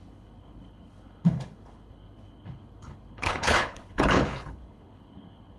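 A door being handled: a light knock, then two louder noisy sounds close together, each about half a second long, over a faint steady high tone.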